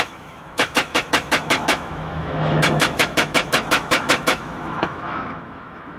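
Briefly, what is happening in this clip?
Four quick runs of sharp metal taps, a hammer driving a homemade steel wedge into the top of a new axe handle.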